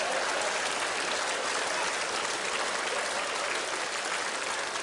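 Large theatre audience applauding: dense, steady clapping from many hands.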